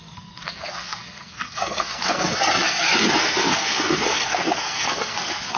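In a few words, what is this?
water splashing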